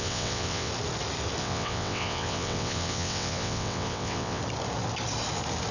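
Ribeye steaks faintly sizzling on a charcoal kettle grill as melted garlic butter is brushed onto them, with a few small pops.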